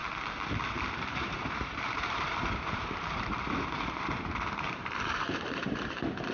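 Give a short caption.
Distant aerial fireworks going off across a city.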